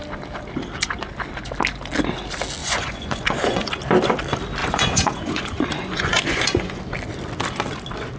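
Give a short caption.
Close-up eating sounds of noodles being eaten by hand: wet chewing and lip smacking, with scattered short clicks throughout.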